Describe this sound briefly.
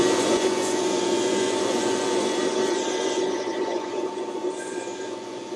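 Podiatry rotary drill with a cone-shaped burr running against the sole of a foot, filing down hard skin: a steady whine over a rasping hiss.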